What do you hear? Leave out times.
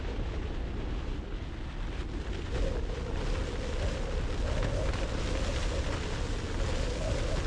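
Storm wind battering a tent whose poles have snapped, the fabric pressed in and shaking, over a heavy unbroken rumble of wind on the microphone.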